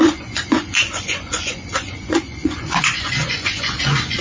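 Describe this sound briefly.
Close-miked eating sounds: a man chewing rice and curry with wet mouth smacks, irregular soft clicks and smacks, while his fingers scrape and gather rice on a banana leaf.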